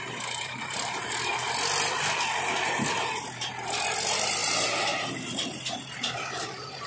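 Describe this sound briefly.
Diesel farm tractor engines running steadily, with metal rattling.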